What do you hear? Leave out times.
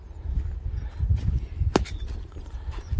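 Footsteps on dry grass under a low rumble of wind and handling noise on a handheld microphone.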